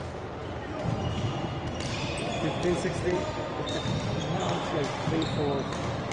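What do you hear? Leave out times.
Badminton rackets striking shuttlecocks.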